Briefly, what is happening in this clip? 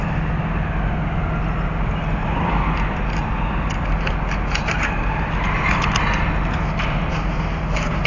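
Clicks and rattles of a bicycle being handled and wheeled, over a steady low hum.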